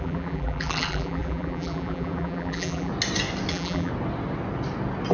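A metal spoon clinking lightly against ceramic bowls as sugar is spooned from a small bowl into a mixing bowl, a few scattered clinks over a low steady room hum.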